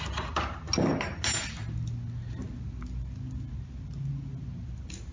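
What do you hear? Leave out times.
Light clicks and rattles from handling a soldering iron's coiled power cord and plug as it is unwound.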